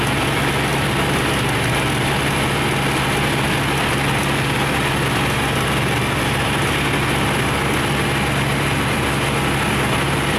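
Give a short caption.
Motor and propeller of a radio-controlled aircraft running at steady speed, heard from the onboard camera as a constant low drone with rushing air and a faint high whine, with no change in pitch.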